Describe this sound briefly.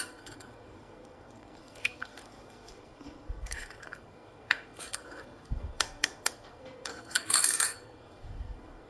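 Raw eggs being cracked: shells tapped with a metal fork and broken open by hand over a glass bowl, giving scattered sharp taps and cracks with a few quicker clusters and light clinks.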